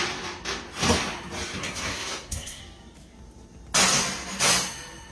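Kitchen clatter: hard objects knocking and scraping, in a handful of short bursts, the loudest two about four and four and a half seconds in.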